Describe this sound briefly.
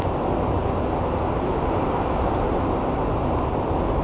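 Electric welding arc on a motorcycle's steel muffler end, welding up a crack.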